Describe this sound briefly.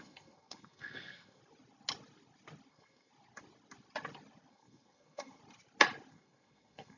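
Hard plastic parts of a model engine kit being handled and fitted together: irregular clicks and knocks as the pieces tap against each other and the table, with a couple of short scrapes.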